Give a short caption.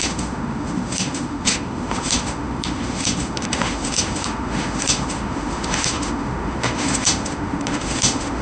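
Kitchen scissors snipping through kimchi.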